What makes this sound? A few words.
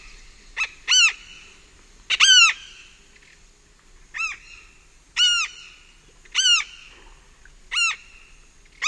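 tern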